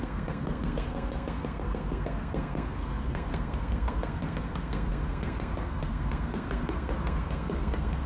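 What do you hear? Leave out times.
Acrylic paint being dabbed onto a canvas with a small paint dauber: many quick, light, irregular taps in runs with brief pauses, over a steady low background hum.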